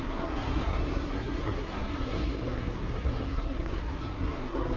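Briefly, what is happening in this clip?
Wind buffeting the microphone and the tyres rolling on a paved path while a bicycle is ridden at a steady pace, a continuous low rumble that doesn't change.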